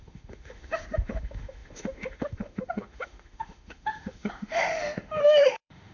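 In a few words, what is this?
cat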